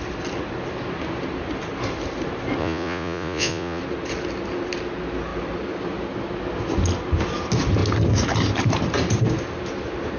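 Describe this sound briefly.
A Labrador moving and nosing about close by.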